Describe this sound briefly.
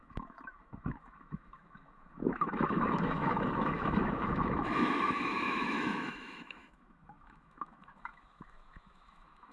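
A diver breathing underwater through a scuba regulator.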